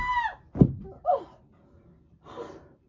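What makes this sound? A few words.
child voice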